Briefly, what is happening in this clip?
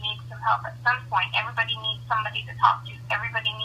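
A person talking throughout in a thin, narrow-band voice, as heard over a telephone line, with a steady low hum underneath.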